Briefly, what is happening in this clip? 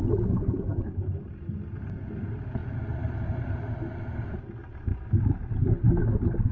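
Scuba diver breathing through a regulator underwater: slow breaths, each exhale a long low bubbling rumble, with quieter inhales between that carry a faint steady hum from the regulator.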